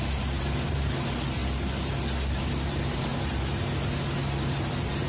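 Outrigger boat's inboard engine running steadily, a low drone under a constant hiss of wind and sea spray, heard from inside the boat.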